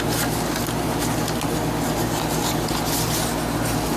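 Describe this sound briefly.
Light taps and clicks from pastry dough being pressed by hand into the cups of a metal muffin tin, over a steady machine hum.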